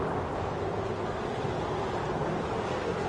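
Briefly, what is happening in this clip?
City street traffic noise.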